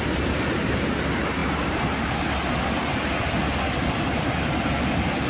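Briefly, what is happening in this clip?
Surf breaking on a sandy beach, a steady wash of waves rolling in, with wind rumbling on the microphone.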